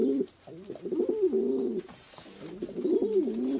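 Low cooing bird calls in three runs of wavering, rising-and-falling notes.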